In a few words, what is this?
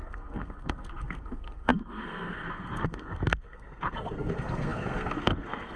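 scuba bubbles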